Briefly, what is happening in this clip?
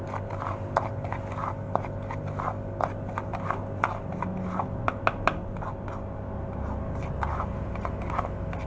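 A metal spoon stirring and scraping catfish feed pellets around a plastic bowl.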